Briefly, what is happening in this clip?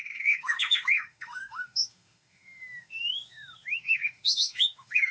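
White-rumped shama (murai batu) singing in bouts of fast, varied whistled phrases with short pauses between them.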